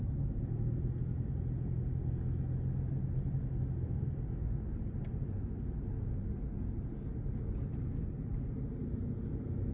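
Car interior noise while driving: the engine's steady low hum and road rumble heard from inside the cabin.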